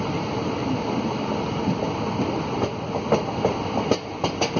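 Moving passenger train coach heard from its doorway: a steady rumble of wheels on the rails. In the second half comes a quick run of sharp wheel clacks over the track.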